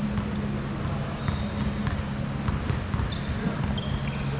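Basketball game in a gym: sneakers squeak in short, repeated chirps on the court while the ball bounces, with voices underneath.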